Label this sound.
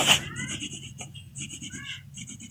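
fountain pen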